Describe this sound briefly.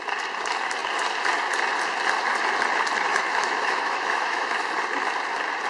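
Audience applauding.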